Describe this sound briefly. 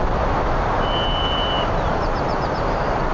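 Outdoor nature ambience.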